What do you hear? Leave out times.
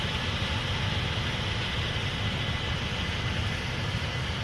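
Case IH 8250 combine running steadily under load as it harvests corn and unloads grain through its auger into a grain cart, with the tractor pulling the cart alongside.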